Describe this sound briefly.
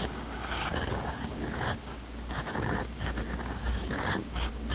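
Fountain pen with a gold nib writing Korean hangul on paper: faint, quick scratches and taps, one for each pen stroke, in irregular runs with short pauses between characters.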